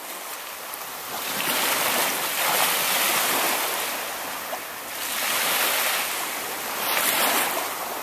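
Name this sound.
ocean waves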